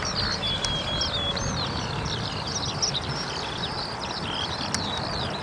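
Many birds chirping and calling continuously over a steady low rushing background noise.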